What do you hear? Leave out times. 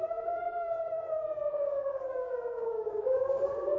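Civil-defence air-raid sirens wailing, warning of an incoming rocket attack.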